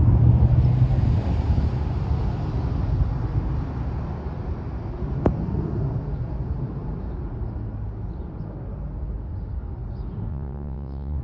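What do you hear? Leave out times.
Jet airliner's engines rumbling as it climbs away after takeoff, the noise slowly fading as it recedes.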